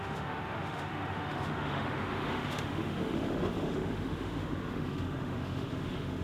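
Dodge Charger SRT Hellcat's supercharged 6.2-litre Hemi V8 running at low revs through an aftermarket Vicrez exhaust as the car rolls slowly past, a steady deep exhaust note with no revving.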